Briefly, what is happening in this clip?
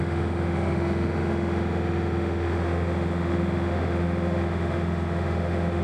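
Piper Warrior's four-cylinder Lycoming piston engine and propeller running steadily in flight, heard as a loud, even drone from inside the cabin.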